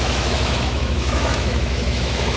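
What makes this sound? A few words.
ocean waves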